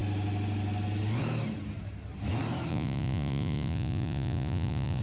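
Supercharged V8 of a 1957 Chevrolet idling steadily, revved up twice in quick succession about one and a half and two and a half seconds in, then settling back to idle as the car pulls slowly past.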